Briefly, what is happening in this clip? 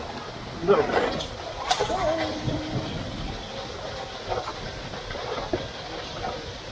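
Wicker Monte toboggan's wooden runners sliding over asphalt at speed.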